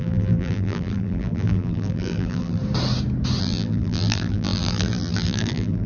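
Aerosol spray can of sealer hissing in several short bursts, then a longer one, as a fresh Blendal-stick colour touch-up on wood veneer is sealed. A sharp click is heard partway through.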